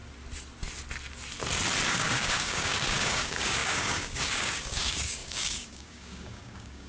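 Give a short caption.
Blocks of dried, reformed Holi colour powder being crushed: a steady run of crunchy, crackling snaps with powdery crumbling between them.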